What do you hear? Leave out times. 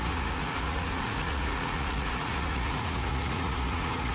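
Massey Ferguson 385 tractor's four-cylinder diesel engine running steadily under load, powering a wheat thresher, whose drum and fan add to a continuous mechanical hum with a steady low pulsing.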